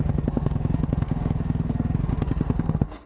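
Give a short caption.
Enduro motorcycle engine being cranked in two bursts that do not catch.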